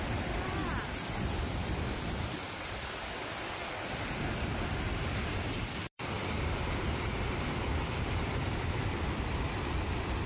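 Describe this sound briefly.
Rhine Falls roaring at close range.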